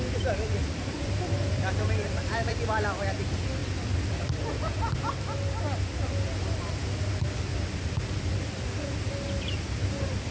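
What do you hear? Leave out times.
Volleyball being played: sharp slaps of hands and forearms on the ball at irregular intervals, a dozen or more, over faint voices and a steady low hum.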